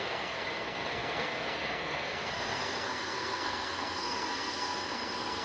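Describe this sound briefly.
Bombardier Challenger business jet's twin rear-mounted turbofans on the landing roll.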